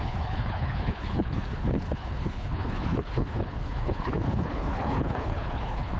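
Wind buffeting the microphone on a moving road bike: a loud, gusty low rumble.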